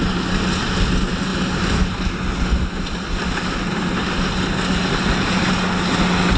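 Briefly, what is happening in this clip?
Rice combine harvester engine running steadily under wind rumble on the microphone.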